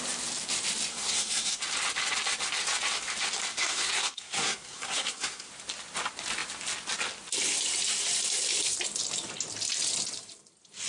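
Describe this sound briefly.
Water from a kitchen faucet splashes into a stainless steel sink, with uneven splashing and squelching as a sisal-fibre towel is rinsed and squeezed out under the stream.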